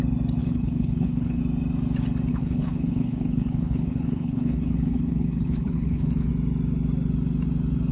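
An engine running steadily nearby: an even, low hum that does not change in pitch or level.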